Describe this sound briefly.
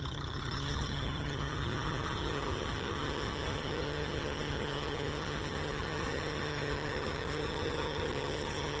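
Kubota M6040SU tractor's four-cylinder diesel engine pulling a loaded trailer of rice sacks through a soft field. Its pitch rises and falls several times.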